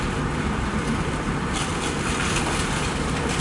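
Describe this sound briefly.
Steady low rumble and hiss of room noise in a lecture hall, with a few faint clicks.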